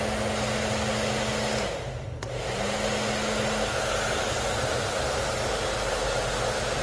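Handheld hair dryer, its original heating element just repaired, switched on and running steadily on test: the fan motor hums under a steady rush of air, with a brief dip about two seconds in. The element is working and the air comes out very hot.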